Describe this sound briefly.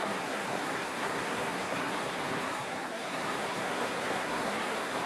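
Steady rush of stream water pouring over a small rocky waterfall into a pool.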